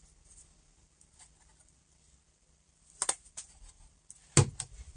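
Plastic handling noise from an astronaut star projector and its remote being turned over in the hands: a few sharp clicks about three seconds in, then a louder knock a second and a half later, followed by small rattles.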